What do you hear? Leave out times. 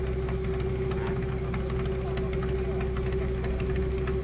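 Fishing boat's engine running steadily, a constant low rumble with a steady tone and a faint rapid knock.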